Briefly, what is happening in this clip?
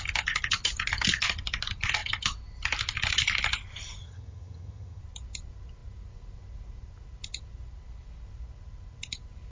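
Typing on a computer keyboard.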